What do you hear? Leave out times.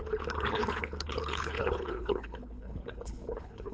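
Underwater sound picked up by an action camera in its housing: a steady wash of water noise and a dense crackle of sharp clicks over a constant low hum.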